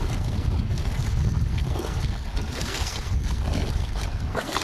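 Double-bladed kayak paddle dipping and splashing in the water stroke after stroke. Wind rumbles on the microphone until shortly before the end.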